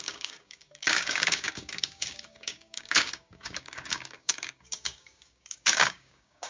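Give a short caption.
Pens, pencils and markers clattering against each other and the sides of a clear plastic storage box as handfuls are tipped in and shuffled around, in many short rattling spells with brief pauses.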